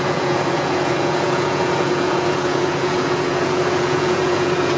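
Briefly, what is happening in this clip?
Tractor engine and trailed four-row AVR Apache potato harvester running steadily while lifting potatoes, its elevators and webs adding a constant mechanical clatter. The mix of engine and machinery changes abruptly several times.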